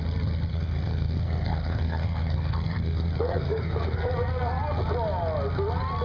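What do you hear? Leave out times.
Engines of battered compact demolition-derby cars running steadily.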